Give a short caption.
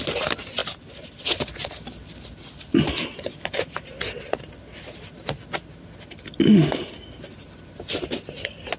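A $20 banknote being folded and handled by fingers.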